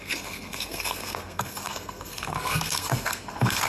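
Paper rustling and crinkling as a small paper notebook is handled and its pages lifted, with scattered light clicks and one sharper tap a little before the end.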